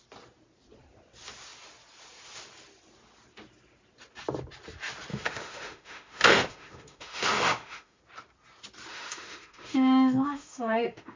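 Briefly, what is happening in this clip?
Paper towels rustling and rubbing.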